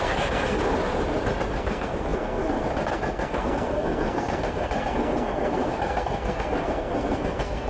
Train and bell, Dolni Pocernice station